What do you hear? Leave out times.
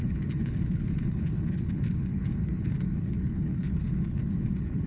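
Cabin noise of a jet airliner rolling on the ground with its engines running: a steady low rumble of engines and wheels.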